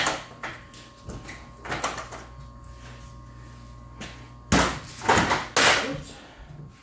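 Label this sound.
excavator track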